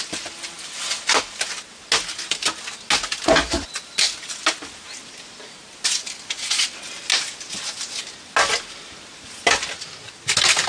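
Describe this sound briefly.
Hand building work.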